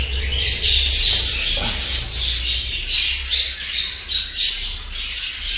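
A flock of budgerigars chattering and chirping continuously, with many short calls overlapping, over a steady low hum.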